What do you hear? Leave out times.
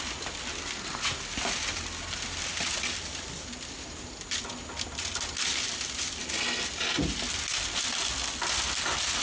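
Dry coconut-leaf midribs of an ekel broom rustling and crackling as coir string is pulled tight and wound around the bundle by hand.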